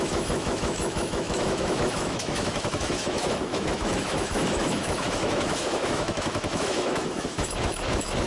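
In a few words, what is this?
gunfire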